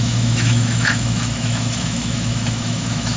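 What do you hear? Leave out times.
Steady low hum like a running motor.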